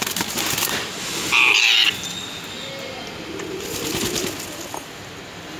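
A parakeet flapping its wings in quick flurries, then one loud harsh squawk about one and a half seconds in, lasting about half a second. Pigeons coo low in the background.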